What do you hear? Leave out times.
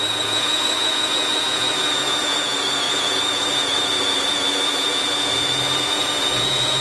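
Bosch GSB 18V-EC brushless cordless drill boring a 1¼-inch spade bit into a block of wood: a steady high motor whine held down under load.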